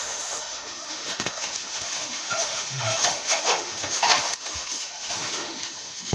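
Goats feeding at a metal hay rack: dry branches and hay rustling as they tug at them, with scattered knocks and clicks against the rack and on the straw-covered ground.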